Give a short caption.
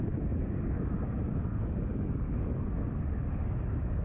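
Steady road noise of a car driving: a low, even rumble of tyres and engine with some wind, with no distinct events.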